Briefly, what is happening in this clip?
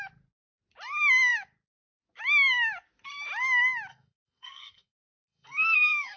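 Kitten meowing over and over.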